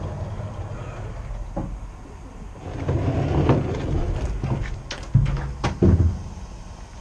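A run of sharp knocks and clatters, the loudest about five and a half seconds in, from handling the metal frame and crates of a pigeon transport trailer.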